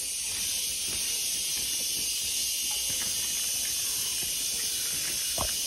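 Steady high-pitched hiss of tropical forest insects, even and unbroken, with a faint knock near the end.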